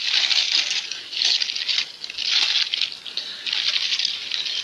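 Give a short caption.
Dry leaves, grass and twigs rustling and crackling in irregular bursts as a hand pushes leaf litter aside around a porcini mushroom.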